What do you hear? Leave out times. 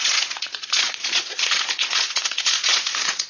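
Blind-box toy packaging opened by hand: crinkly wrapping being crumpled and torn.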